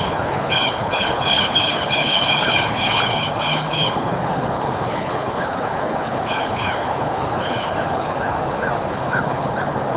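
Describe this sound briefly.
A bird calling in rapid runs of short, high notes.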